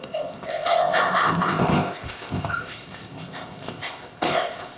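A kitten mewing in short high calls in the first second or so. A single sharp knock comes about two seconds in and a fainter click later.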